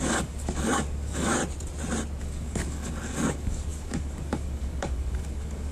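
Needle and cotton thread being drawn through fabric stretched tight in an embroidery hoop, working a petatillo weave stitch: a series of short, faint rasps, about two a second at first and then more spaced out.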